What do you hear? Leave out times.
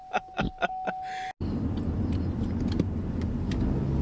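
Car cabin noise while driving: a steady low engine and road rumble with tyre noise.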